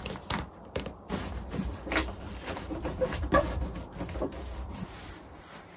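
Irregular taps, knocks and rustles of tacky sound deadener mat being handled and pressed down by hand onto the vehicle's sheet metal, without a roller. It dies down about four and a half seconds in.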